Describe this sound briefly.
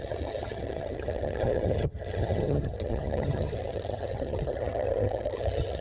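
Muffled water noise picked up by a camera underwater, a steady gurgling wash with a low rumble and a few sharp knocks.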